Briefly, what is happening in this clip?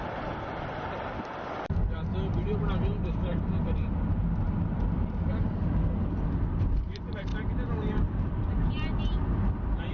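Road and engine noise inside a moving car's cabin.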